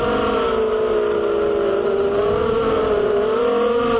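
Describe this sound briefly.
FPV quadcopter's brushless motors and propellers whining, the pitch rising and falling continually with the throttle.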